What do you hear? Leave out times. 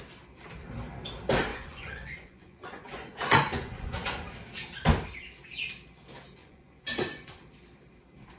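Kitchen clatter.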